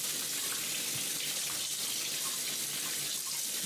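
Tap water running steadily into a stainless steel sink and splashing over whole raw quail as they are rinsed by hand.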